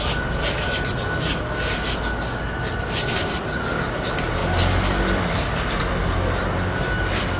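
Newborn kittens squirming in a cardboard box: soft scratching and rustling of claws and fur on the cardboard, heard as a scatter of faint irregular clicks over a low steady hum.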